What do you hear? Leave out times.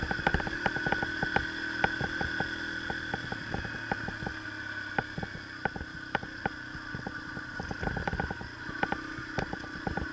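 Yamaha TT-R125 dirt bike's single-cylinder four-stroke engine running at a steady trail pace, with frequent clicks and rattles as the bike bounces over the rough dirt trail.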